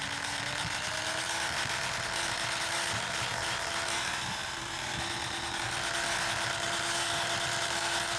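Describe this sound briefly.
Electric hair clippers buzzing steadily as they shave the fur from an anaesthetised cat's groin before neutering.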